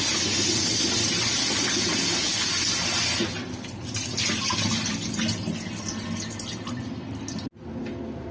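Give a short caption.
Kitchen scissors snip a few times.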